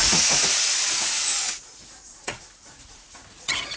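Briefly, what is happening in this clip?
Electric jigsaw cutting through cardboard.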